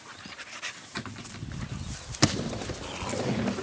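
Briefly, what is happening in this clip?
Dogs panting.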